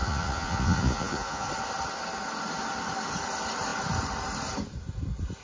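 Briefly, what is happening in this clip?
Steam hissing steadily from a standing GWR 4575 class small prairie tank locomotive, No. 5553, with uneven low rumbles underneath.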